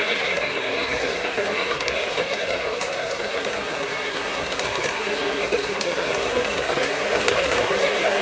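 O-scale model train passenger cars rolling past on a curved track: a steady rumble of wheels on rail, with a few faint clicks, growing slightly louder near the end.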